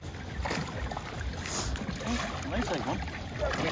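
Water splashing irregularly as a hooked ripsaw catfish thrashes at the surface and is scooped up in a landing net.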